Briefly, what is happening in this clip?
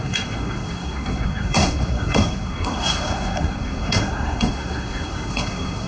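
Cleaver chopping into green coconuts on a wooden board.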